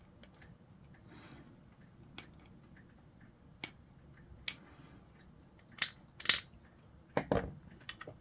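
Small hard-plastic model kit parts being handled and dry-fitted together: scattered light clicks and taps, a few sharper ones in the second half and a duller knock on the work surface near the end.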